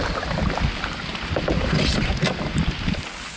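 Canoe paddling: irregular splashes and drips from paddle strokes, with scattered knocks of the paddle against the hull, busiest between one and a half and two and a half seconds in.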